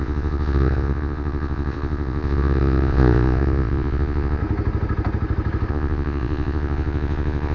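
Motorstar Z200X motorcycle engine running at low speed through its stock exhaust, a steady fast pulsing beat. A single thud about three seconds in.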